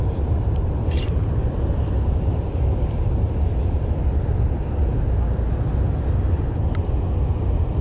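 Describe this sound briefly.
A steady, loud low rumble.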